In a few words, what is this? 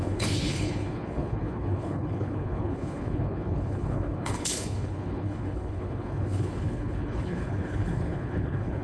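machinery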